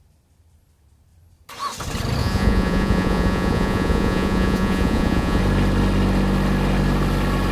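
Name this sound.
tractor engine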